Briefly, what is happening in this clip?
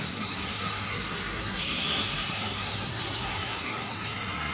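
Road traffic heard from a moving vehicle.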